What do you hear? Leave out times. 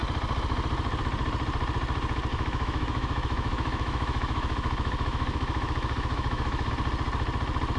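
KTM 690 SMC R's single-cylinder engine running steadily as the supermoto rides along at an even speed.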